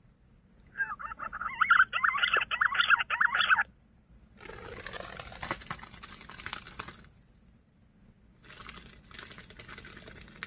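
A warbling, whistled green-pigeon (punai) call for about three seconds, followed by two quieter stretches of rustling with quick flutters.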